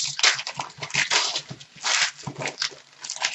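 A trading-card pack wrapper crinkling and tearing as it is opened by hand, in quick irregular crackles.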